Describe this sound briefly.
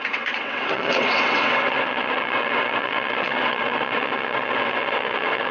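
Electric motor of a homemade screw-cone log splitter running with a steady hum while its threaded cone screws into logs.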